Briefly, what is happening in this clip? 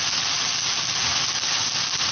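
Lamb chops searing in oil in a cast-iron skillet: a steady, even sizzle.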